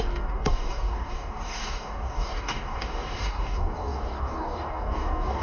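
Two sharp knocks of a small hatchet striking a thin wooden pole, about half a second apart, followed by faint scuffs and rustles. A steady low rumble comes in near the end.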